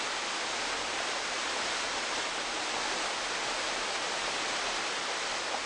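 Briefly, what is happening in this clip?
Waterfall: a loud, steady hiss of water falling down a rock face and splashing onto the rocks below.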